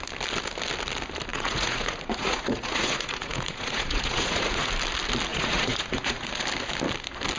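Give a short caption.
Clear plastic bags holding plastic model-kit runners crinkling and rustling as they are handled and shifted in the box, with a few sharper clicks along the way.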